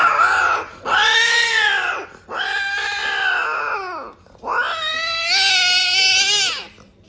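A female cat in heat gives four long, loud mating yowls. Each rises and then falls in pitch, and the last is the longest. This is the cry a queen gives during mating with the tom.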